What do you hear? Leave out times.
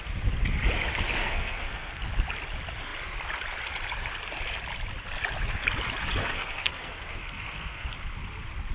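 Small sea waves washing and splashing at the shoreline in irregular surges, with wind rumbling on the microphone.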